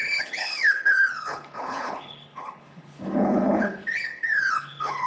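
Australian Shepherd puppy crying in a series of high-pitched whining cries that slide down in pitch, with a harsher, lower sound about three seconds in. The puppy is protesting being picked up and held.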